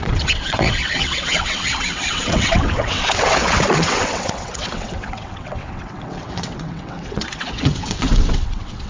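Irregular knocks, rustles and water splashing around a fishing kayak, louder at moments about half a second in, around three and a half seconds in and near the end.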